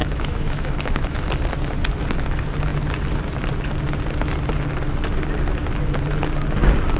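Rain falling on a wet stone-paved street, with many scattered drops ticking sharply over a steady low hum.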